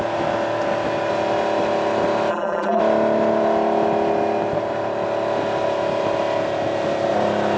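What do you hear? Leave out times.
Exhaust note of a 1998 Acura NSX-T's 3.2-litre V6 through an aftermarket GT Lightweight exhaust, heard close to the tailpipes.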